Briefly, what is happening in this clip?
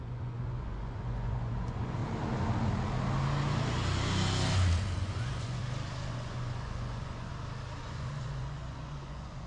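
Two cars driving past one after the other, their engines and tyres rising and fading.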